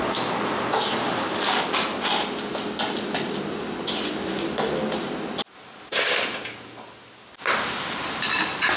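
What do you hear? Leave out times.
A metal spoon clinking and scraping against a ceramic bowl as a thick spread is stirred, in a run of separate sharp clinks, some ringing briefly.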